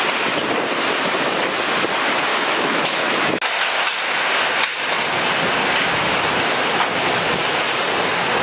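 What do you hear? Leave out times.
Hurricane-force wind blowing steadily with heavy rain.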